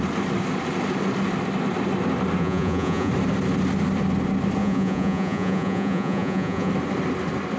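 Rice combine harvester's diesel engine running steadily, a constant even drone with a strong low hum and no change in pace.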